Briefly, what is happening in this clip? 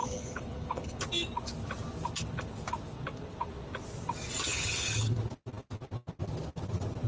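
Inside a semi-truck cab.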